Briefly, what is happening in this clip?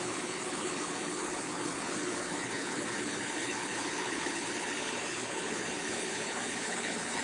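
Roomba 676 robot vacuum running as it drives over carpet, homing to its charging dock; a steady whirring hum.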